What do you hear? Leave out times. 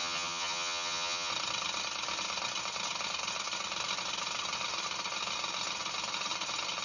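Wilesco D6 model steam engine, a single oscillating brass cylinder, set going by a flick of the flywheel.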